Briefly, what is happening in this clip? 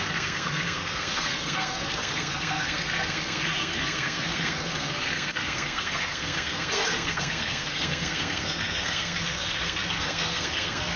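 Mysore bonda batter balls deep-frying in a kadai of hot oil: a steady sizzle and bubbling, with a few sharp knocks.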